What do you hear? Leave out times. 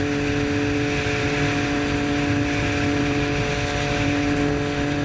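Triumph Street Triple's three-cylinder engine running while the motorcycle is ridden.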